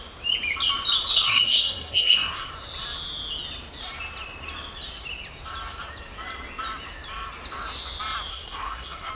Strassen/Havel, Wesenberg, Deutschland - walking /w birds
walking around the lock at river Havel and nearby areas, listening to birds
(Sony PCM D50, Primo EM172)